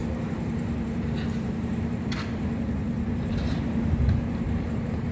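A steady machine hum, with a few short scrapes of a putty knife working gypsum plaster around a floor light box.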